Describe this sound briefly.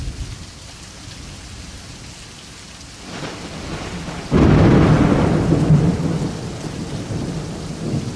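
Steady rain with rolling thunder rumbling underneath.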